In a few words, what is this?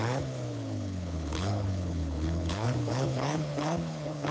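buggy engine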